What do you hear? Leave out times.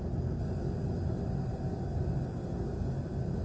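Steady low outdoor rumble.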